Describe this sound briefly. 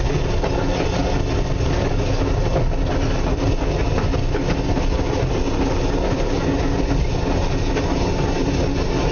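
North Shore Line electric interurban car 749 running at speed, heard from inside the car: a steady rumble of wheels on rail and running gear.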